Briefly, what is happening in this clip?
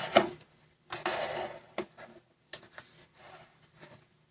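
Origami paper rustling and crinkling in short bursts as fingers fold and crease it.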